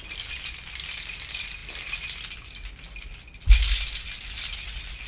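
Hand-held bundle rattle of dried natural pieces shaken in a continuous clattering rustle, with a sharper, louder shake about three and a half seconds in and rattling that carries on after it.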